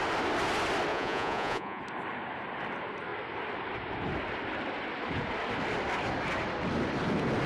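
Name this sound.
jet aircraft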